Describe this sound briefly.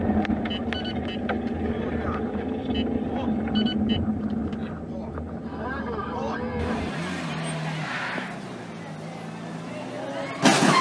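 A race car's engine accelerating.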